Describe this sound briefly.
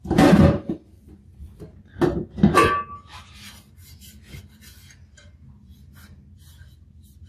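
Handling noises from a gold-plated watch case being turned over in the fingers.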